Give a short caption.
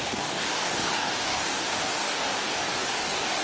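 Atlantic surf breaking on the beach and around a rock jetty, a continuous wash of whitewater noise with no separate crashes standing out. The surf is higher than normal, stirred up by a tropical storm.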